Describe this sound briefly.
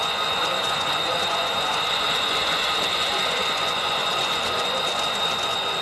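Model passenger train cars rolling past on the layout track: a steady, fine metallic rattle of small wheels on rail, with a steady high whine.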